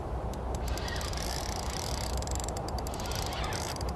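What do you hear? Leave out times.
Fixed-spool fishing reel ticking faintly in short runs of rapid clicks, about six runs, as a hooked carp is played on the rod, over a low steady rumble.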